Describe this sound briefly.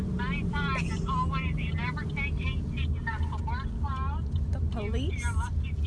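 Steady low rumble of road and engine noise inside a moving car's cabin, with voices talking over it.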